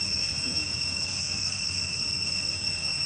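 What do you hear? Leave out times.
Steady, high-pitched trilling of insects, unbroken throughout, over a low background hum.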